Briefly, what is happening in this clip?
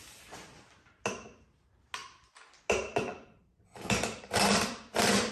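Air-powered wrench driving the BeadBuster XB-450's screw down to push the ATV tire's bead off the rim.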